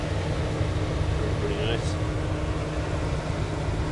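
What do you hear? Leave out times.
Lincoln 1116 conveyor pizza oven running hot: the steady hum and air rush of its blower fan and conveyor drive, with a steady tone over the hum.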